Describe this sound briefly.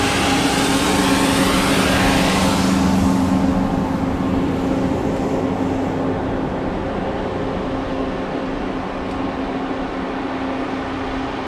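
Motor vehicle driving: a steady engine hum with road noise.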